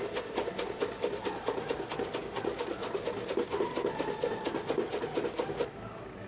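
Horsehair shoe brush buffing dried wax polish on a leather shoe in rapid, brisk back-and-forth strokes, a steady scrubbing that stops about five and a half seconds in. The friction of the bristles on the leather melts the wax and brings up the shine.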